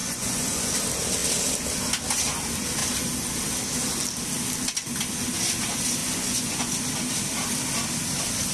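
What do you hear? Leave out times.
Small puris deep-frying in a large kadai of hot oil: a steady sizzle over a constant low rumble, with a few sharp knocks.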